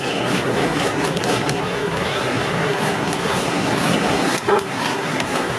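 Steady street traffic noise with one short vehicle horn toot just under four and a half seconds in.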